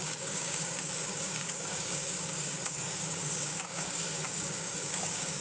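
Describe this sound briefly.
Sliced onion, carrot and spring onion sizzling in oil in a nonstick wok, stirred with a wooden spatula that scrapes and clicks against the pan now and then. A steady low hum runs underneath.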